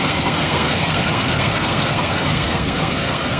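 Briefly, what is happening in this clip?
Balkar 654 combine harvester running under load while cutting standing rice: a loud, steady engine and machinery noise.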